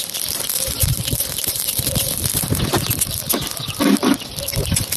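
Dry brush and twigs crackling and rustling as they burn around a tin and are poked with a branch, heard as many small irregular snaps. About four seconds in comes a short, low, grunt-like vocal sound.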